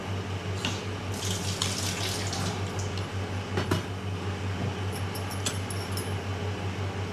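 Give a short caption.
Light clicks and taps of a spoon against a small ceramic dish as thick raita is spooned in, over a steady background hum.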